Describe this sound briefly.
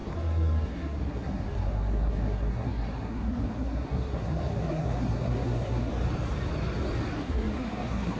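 Motor traffic passing close by on a city street, dominated by the low rumble of a truck's engine.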